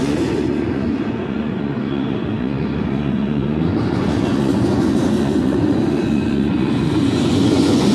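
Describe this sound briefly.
Freight cars of a grain train rolling past close by: a steady rumble of steel wheels on the rails.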